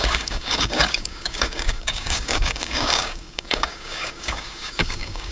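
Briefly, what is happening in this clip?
A hand digging tool scraping and raking through dry privy dirt in repeated irregular strokes.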